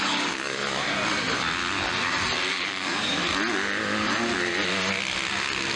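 Motocross bikes racing past at full throttle, several engine notes revving up and down over one another.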